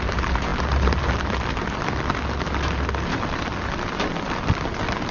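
Steady rain, with many small drop ticks over an even hiss. A low rumble under it drops away about three seconds in.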